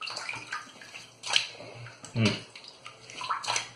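Water splashing as shaving lather is rinsed off the face by hand at the sink, in irregular splashes, the loudest about a second and a half and two and a half seconds in.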